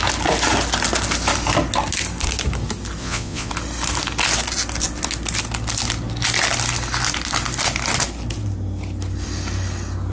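Foil wrapper of a Yu-Gi-Oh booster pack crinkling and tearing as it is opened by hand, a dense run of crackles that stops about eight seconds in.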